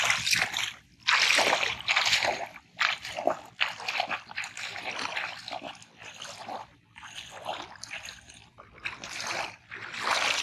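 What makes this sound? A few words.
water splashing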